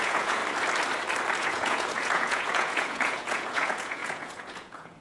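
An audience applauding, a dense patter of many people clapping that dies away about four and a half seconds in.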